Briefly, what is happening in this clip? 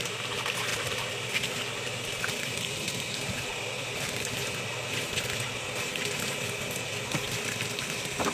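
Top-loading washing machine filling: a steady hiss of water spraying from the fill inlet onto the clothes in the drum.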